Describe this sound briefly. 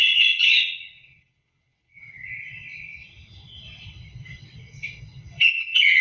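Chestnut-capped thrush (anis kembang) singing.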